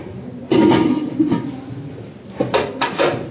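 Metal cookware and dishes clanking: a ladle and lid knocking on an aluminium cooking pot, and plates set on a metal tray. There are about half a dozen sharp knocks with a short ring; the loudest comes about half a second in, and a quick cluster follows near the end.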